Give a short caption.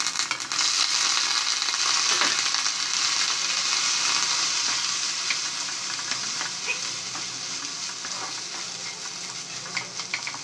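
A wooden spatula stirring food in a hot black kadai on a gas stove, with scattered knocks and scrapes against the pan.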